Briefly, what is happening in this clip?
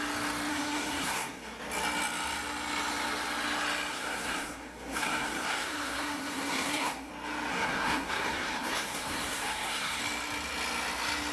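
Foley Belsaw Sharpall grinding wheel grinding the bevel on a steel wood-chipper flail blade.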